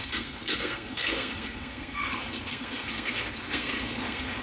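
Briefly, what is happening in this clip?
Handfuls of thin raw plantain (nendran) slices dropped into a large pot of hot oil, which breaks into a loud sizzle the moment they go in and keeps frying with a dense hiss and constant crackling as the next batch of banana chips cooks.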